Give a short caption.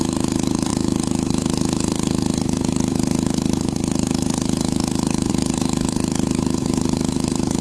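Twin-engine hot rod running at a steady speed.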